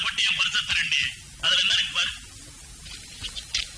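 A person's voice speaking film dialogue in two short phrases, thin and tinny with little low end. A few faint clicks follow near the end.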